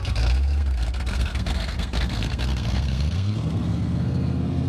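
Early-1960s Ford Falcon convertible's engine pulling away from a standstill, a loud low exhaust note that drops away a little over three seconds in. Another vehicle's engine then idles steadily.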